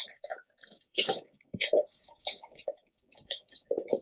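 A black Labrador retriever licking and chewing at a mound of raw meat: wet smacking and licking sounds in short, irregular bursts.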